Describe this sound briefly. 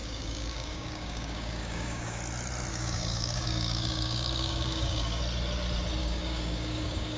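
Small truck's engine running, growing louder as it drives close over wet, muddy ground, with a steady hiss above the engine hum.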